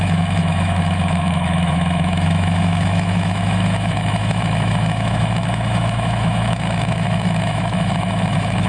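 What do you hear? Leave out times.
2013 KTM 350 EXC-F's single-cylinder four-stroke engine running loud and steady as the bike is ridden along.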